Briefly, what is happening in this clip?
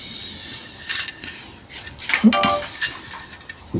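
Light clicks and taps of a small tin-can wood-pellet burner being turned over and handled in the hand.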